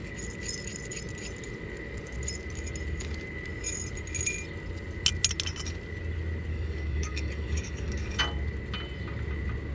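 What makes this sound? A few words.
metal hardware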